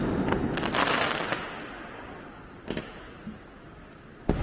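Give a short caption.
Aerial fireworks display.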